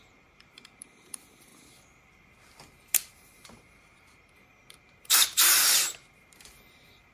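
Cordless drill run in two quick trigger pulls about five seconds in, tightening a fastener on a CNC drag-chain bracket, after a few light clicks of small metal parts being handled.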